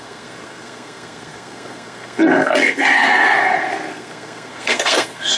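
Low room tone, then a short stretch of a voice a little before the midpoint. Near the end come a few sharp clicks and clatters of metal hand tools being picked up from the workbench.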